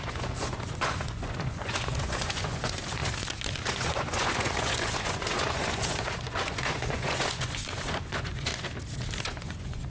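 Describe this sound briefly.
Paper envelopes being torn open and letters unfolded.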